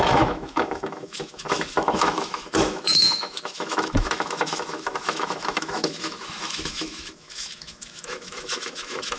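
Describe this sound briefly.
Ratchet wrench clicking in several runs as 8 mm bolts are backed out of a motorcycle's chrome front-wheel trim ring, with small metallic clinks of the loose bolts and trim being handled.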